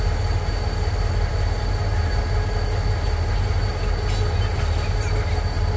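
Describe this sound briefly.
Diesel locomotive engine running, a loud, steady deep drone with a few faint steady tones above it.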